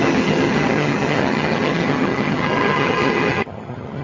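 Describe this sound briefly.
Busy road traffic, a steady wash of passing cars.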